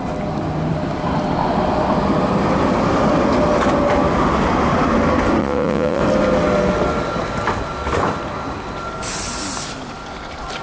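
A Gothenburg tram running on its rails, with a steady whine in its sound. It grows louder toward the middle and then fades. Two short hisses come near the end.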